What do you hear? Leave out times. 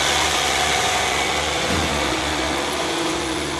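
A car passing on the street.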